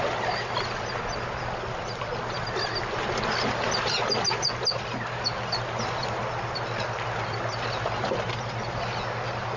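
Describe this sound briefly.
Clear plastic film crinkling and squeaking as it is peeled off and smoothed by hand over paper.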